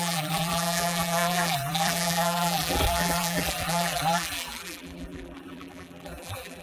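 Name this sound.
chainsaw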